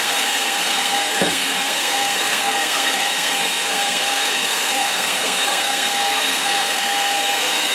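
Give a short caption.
Hand-held hair dryer running steadily over a wet watercolour wash to dry it: a loud, even rush of air with a steady whine.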